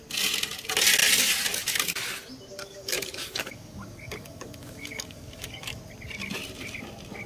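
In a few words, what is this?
plastic jug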